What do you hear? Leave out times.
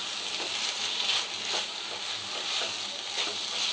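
Minced chicken sizzling in oil in a non-stick frying pan.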